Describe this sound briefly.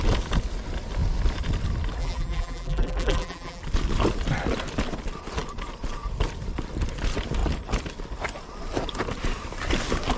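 Mountain bike riding fast down a rough grass trail: a steady rumble of tyres and suspension over bumpy ground, with the chain and frame rattling in many short knocks.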